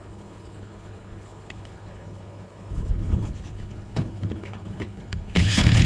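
A power drill drives a self-tapping roofing screw into a corrugated steel roof panel, one loud burst of just under a second near the end. Before it come irregular knocks and rattles of the sheet metal being handled.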